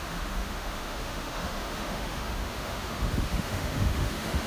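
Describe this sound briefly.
Surf washing onto the shore and wind buffeting the microphone.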